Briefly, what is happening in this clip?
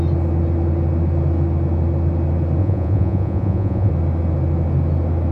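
Steady cabin drone of a Ryanair Boeing 737 at cruise.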